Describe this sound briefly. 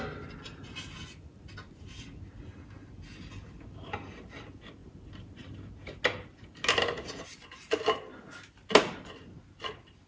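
Scattered clinks, knocks and scraping as a metal air filter base plate is handled and fitted against a riding mower engine's carburetor.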